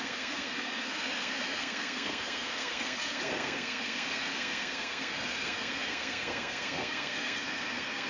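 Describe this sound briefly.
Container freight train rolling past at steady speed: steel wheels running on the rails with a low hum, steady high ringing tones, and a few clicks over the rail joints.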